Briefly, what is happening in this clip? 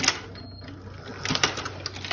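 Dillon 1050 progressive reloading press driven by an Ammobot Rev 3, cycling automatically while loading .223 cartridges.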